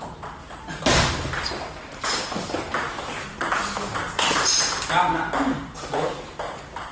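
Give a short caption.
Table tennis ball clicking back and forth as it strikes the rubber paddles and the table in rallies, with short gaps between points.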